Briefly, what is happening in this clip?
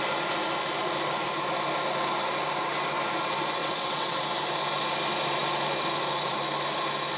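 Airbus A320's IAE V2500 turbofan engines at idle as the aircraft taxis in to the gate: a loud, steady whine with a high-pitched tone over a rushing hum.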